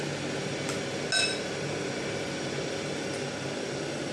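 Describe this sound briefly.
A metal spoon clinking and scraping against a bowl and dish while eating.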